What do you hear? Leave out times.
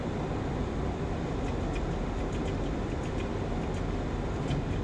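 Steady flight-deck noise of a Boeing 737-800 on approach: a constant rush of airflow and engine noise, with a few faint clicks.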